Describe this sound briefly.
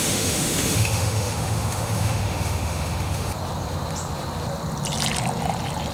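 A small backpacking canister stove hissing.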